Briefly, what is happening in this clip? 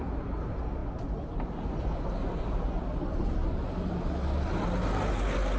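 City street traffic: a steady hum of engines and tyres.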